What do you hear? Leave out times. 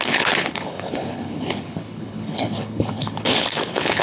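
Glossy plastic packaging of wet cat food multipacks crinkling and rustling as it is handled and pulled from a box, in irregular bursts with a few short pauses.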